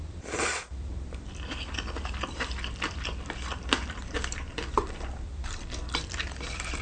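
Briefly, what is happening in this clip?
Close-miked eating sounds of Busan milmyeon cold wheat noodles and dumplings.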